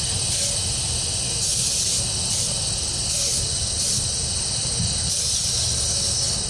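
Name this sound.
sprayer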